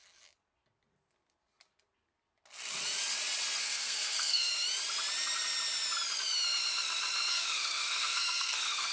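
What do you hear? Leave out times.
Old corded electric hand drill boring out a hole in a metal bracket held in a drill-press vise.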